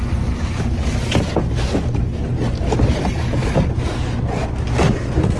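Scrapes, rustling and scattered knocks over a steady low hum, as flattened cardboard boxes are carried outdoors.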